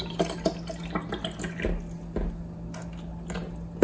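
Water poured from a plastic bottle into clear plastic cups, splashing and trickling in small, irregular splashes.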